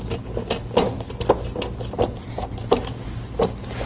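Light, scattered clicks and knocks of steel belt-fastener bottom plates and bolts as a rubber conveyor belt end is pushed onto them, over a faint low hum of room tone.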